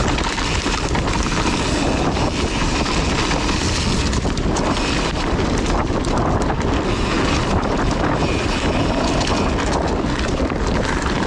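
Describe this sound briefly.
Wind buffeting a body-mounted action camera's microphone and tyres rumbling over a dirt trail as a Kona Process 153 mountain bike rides downhill at speed, with many small knocks and rattles from the bike over bumps.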